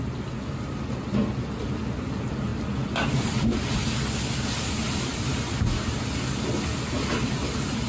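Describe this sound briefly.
Ground pork sizzling in a wok. A metal ladle clacks against the wok while stirring.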